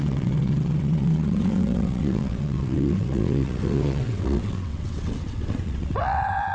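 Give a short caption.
ATV engine running steadily at low revs.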